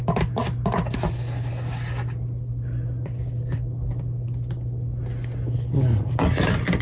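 Kitchen handling sounds: a quick run of light clicks and knocks from about half a second to one and a half seconds in, and another short scraping clatter near the end, over a steady low hum.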